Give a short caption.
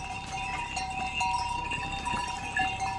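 Bells on pack ponies' harnesses ringing steadily and without a break as the ponies walk, several bell tones blending together.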